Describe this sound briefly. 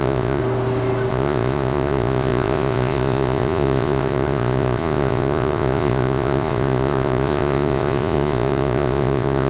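Steady mechanical drone of spray-booth equipment, a constant low hum with two steady higher tones over an even hiss, unchanging throughout.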